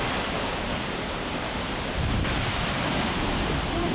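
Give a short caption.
Tall waterfall pouring into its plunge pool: a steady rush of falling water.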